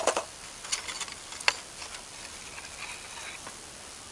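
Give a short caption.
Small rusty metal fragments being picked out of the soil by hand and dropped into a container.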